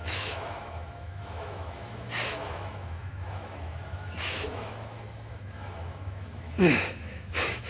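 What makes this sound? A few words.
human breathing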